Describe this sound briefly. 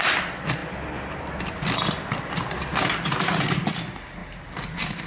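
Small metal hand tools clicking and tapping, with faint scraping, as broken display glass is picked out of a phone's frame.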